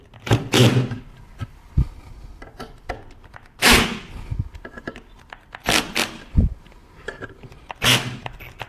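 Cordless drill-driver driving screws into a metal table frame in several short trigger bursts, about one every two seconds, with small clicks and knocks of handling between them.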